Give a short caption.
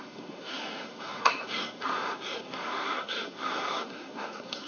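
Person eating cured pork ribs from a hotpot: breathy chewing and sucking at the meat, with a few sharp clinks of tableware.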